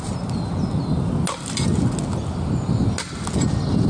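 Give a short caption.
Cold Steel Special Forces shovel's steel blade chopping into a standing sapling.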